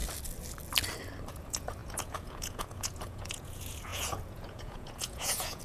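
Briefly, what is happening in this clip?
Close-miked eating: a person chewing mouthfuls of rice and kadhi with crunchy bites of raw salad, many sharp mouth clicks and crunches following one another.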